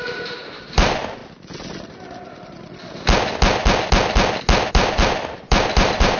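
Pistol gunshots: a single shot about a second in, then a rapid string of about eleven shots at roughly three to four a second, emptying the magazine down to its last round.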